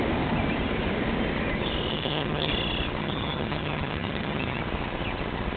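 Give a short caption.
Cat chewing and tearing at a rabbit carcass, with faint scattered crunches over a steady outdoor hiss.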